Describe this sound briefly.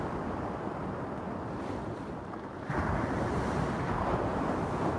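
Small waves breaking and washing over a stony beach, with wind on the microphone.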